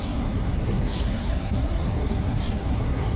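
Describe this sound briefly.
Open-air city-square ambience.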